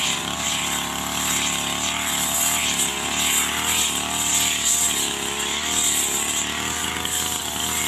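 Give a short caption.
Backpack brush cutter's engine running at a steady high speed while it cuts tall grass, its pitch wavering slightly as the load comes and goes.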